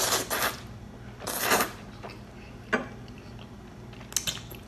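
Spaghetti slurped into the mouth in two noisy pulls, then quiet chewing with a few short clicks from the mouth.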